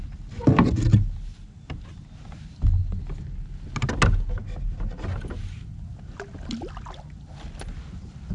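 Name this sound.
kayak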